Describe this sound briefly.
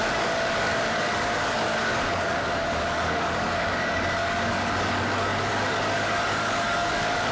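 Onboard sound of a 602 cc dirt-track racing car's engine held at high revs under racing load, its pitch nearly steady, over heavy wind and track noise.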